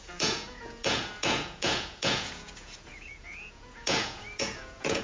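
Hammer blows from a workman under a kitchen sink unit: five sharp strikes in quick succession, a pause of about two seconds, then three more, each with a short ring.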